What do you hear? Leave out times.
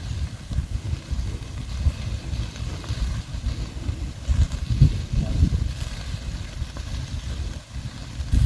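Wind buffeting the microphone in uneven gusts, with a faint hiss of burger patties sizzling on a small charcoal grill.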